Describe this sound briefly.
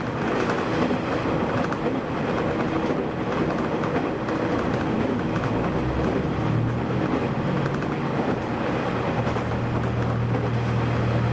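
KiHa 120 diesel railcar running along the track: steady wheel-on-rail noise with the diesel engine underneath.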